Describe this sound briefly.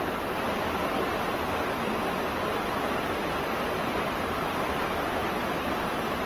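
Mountain waterfall cascading over rock ledges into a plunge pool: a steady, loud rush of falling water.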